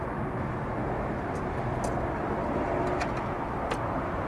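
A steady low rumble and hiss of outdoor vehicle-type noise, with a few faint light clicks as a small screw is fitted into the metal hinge bracket of a tailgate table.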